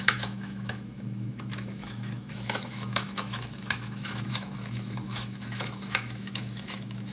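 Paper money and cash envelopes being handled: a run of crinkles, rustles and small clicks, over a steady low hum.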